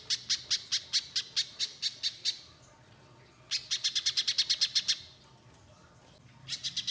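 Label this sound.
spiderhunter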